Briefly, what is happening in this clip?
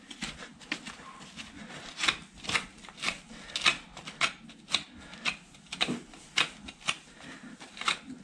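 Metal hoof tools scraping and picking at the underside of a horse's hoof.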